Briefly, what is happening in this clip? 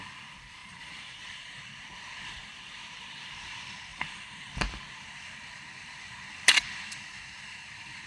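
Mountain bike ridden fast over a dirt woodland trail: a steady rush of tyre and wind noise, broken by sharp, irregular clacks and knocks as the bike hits bumps and roots.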